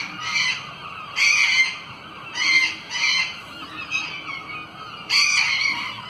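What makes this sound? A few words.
animal call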